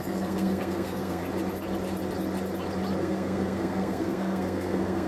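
A steady machine hum with a faint hiss.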